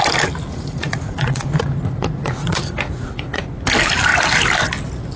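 Water pouring from a glass into a plastic MRE hot beverage bag for about a second. This is followed by scattered crinkling clicks of the plastic bag as it is handled, another brief rustle a little past the middle, and a short knock just before the sound cuts off.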